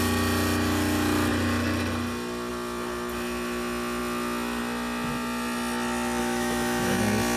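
ECM Giotto espresso machine's pump running while an espresso shot is pulled, a steady hum. Its deepest part drops away about two seconds in, and the hum carries on a little quieter.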